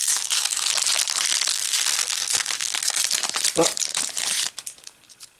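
A foil Yu-Gi-Oh! mega booster pack wrapper being torn open and crinkled by hand: a dense crackling rustle that stops about four and a half seconds in as the cards come out.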